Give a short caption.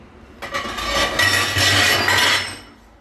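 A metal fork tossing chopped salad on a plate, clinking and scraping against it over and over.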